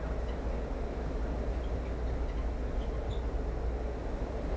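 Moving train running with a steady low rumble.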